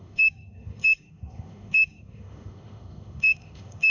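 Pen cap blown as a whistle between cupped hands, imitating a grey francolin (teetar) call: five short, sharp, high whistles at one steady pitch, with a longer pause in the middle.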